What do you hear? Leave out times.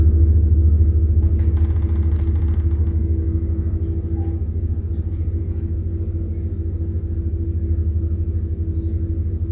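Diesel engines of asphalt paving machines, tandem drum rollers and a paver, running steadily as a low rumble with a steady hum, rising and falling in loudness.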